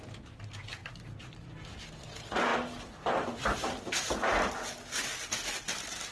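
Scraping, knocking and rustling as a coal-covered corrugated metal lid is lifted off an underground pit oven and its dried mud seal broken away, with a run of loud sudden scrapes from about two and a half to five and a half seconds in.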